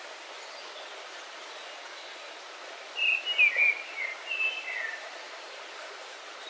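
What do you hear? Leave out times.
A small rocky forest stream trickling as a steady hiss, thin with its low end filtered out. A songbird sings two short warbled phrases over it.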